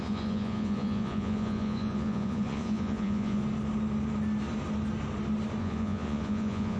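Ferry's diesel engines running, heard as a steady drone with a constant hum that does not change.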